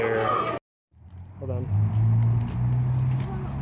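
Voices cut off abruptly less than a second in, then after a short gap a steady low mechanical hum fades up outdoors, with a brief voice over it.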